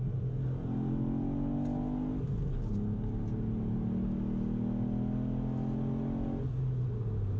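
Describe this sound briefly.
Ford Fiesta ST Mk8's 1.5-litre turbocharged three-cylinder engine heard from outside as the car accelerates past. The engine note climbs and drops in steps with each gear change, in several separate passes with sudden cuts between them.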